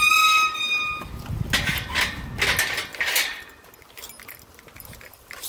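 A metal kennel gate squeaking open with a high, steady squeal of about a second, followed by clanks and rattles of the wire gate and of puppies' paws on perforated metal grating. Only faint taps in the last couple of seconds.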